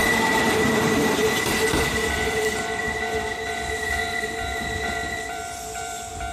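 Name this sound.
train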